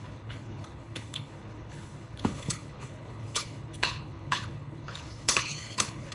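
A metal spoon and fork clinking and scraping against a ceramic bowl while noodles are eaten: light, irregular clicks, loudest about five and a half seconds in.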